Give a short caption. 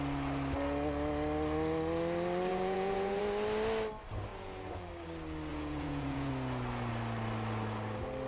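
McLaren 765LT's twin-turbocharged V8 being driven hard.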